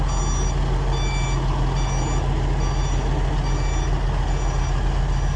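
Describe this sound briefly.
Volvo F12 truck's diesel engine running while it reverses.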